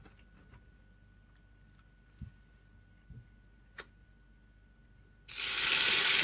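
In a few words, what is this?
frying meat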